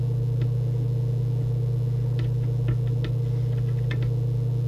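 Small, sharp clicks of an alignment tool working in the ferrite slug of a transmit coil on a CB radio's circuit board: about half a dozen in a cluster just under halfway through, while the coil is peaked for transmit power. A steady low electrical hum underlies them throughout.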